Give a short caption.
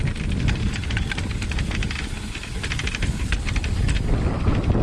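Mountain bike riding fast down a rough track: wind buffeting the camera microphone over the rumble of the tyres, with many small clicks and rattles from the bike and stones.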